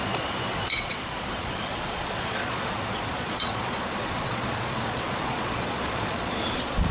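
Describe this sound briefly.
Metal ice tongs and ice cubes clinking against a small plate and a drinking glass.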